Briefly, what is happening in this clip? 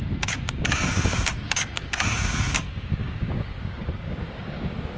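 Wind and handling rumble on a handheld action camera's microphone.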